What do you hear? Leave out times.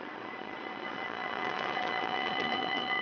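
Warning bell of a Dutch level crossing (AHOB) ringing rapidly and steadily.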